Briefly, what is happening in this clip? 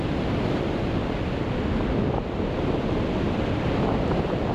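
Loud wind buffeting the camera microphone during a parachute descent under an open canopy.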